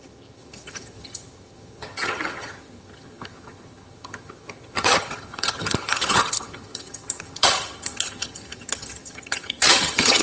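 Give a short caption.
Sticky glitter slime handled by hand: pulled from a plastic container and stretched, in scattered short bursts of sticky tearing and clicking.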